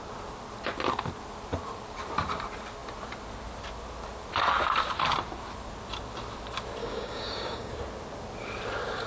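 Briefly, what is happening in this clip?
Scattered small plastic clicks and knocks as printer paper-feed roller parts and the plastic paper cassette are handled.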